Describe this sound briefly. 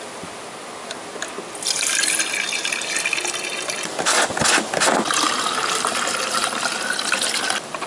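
Plastic bottles and caps being handled, with sharp clicks and knocks.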